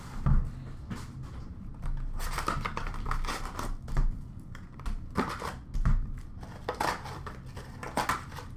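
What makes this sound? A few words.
card pack wrapper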